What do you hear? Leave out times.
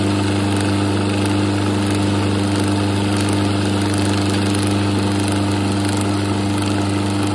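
Electric mixie (mixer grinder) motor running continuously, grinding roasted sesame seeds and jaggery into a coarse, sticky paste.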